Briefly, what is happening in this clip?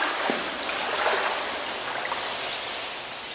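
Hurried footsteps through deep wet mud, squelching and sloshing unevenly.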